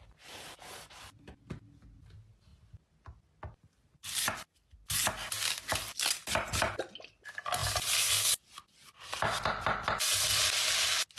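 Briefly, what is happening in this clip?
Close-up kitchen food-preparation sounds in short bursts, cut off abruptly by silent gaps: a metal baking tray handled, baking paper crumpled and crinkled, and a spoon scooping thick sauce onto buns.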